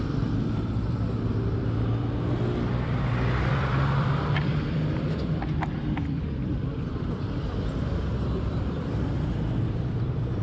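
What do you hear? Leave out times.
Motorcycle engine idling steadily.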